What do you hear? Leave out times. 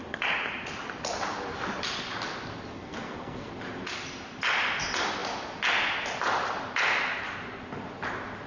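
Table tennis ball clicking off bats and the table in rallies, short sharp ticks coming and going through the whole stretch, with people's voices in the background.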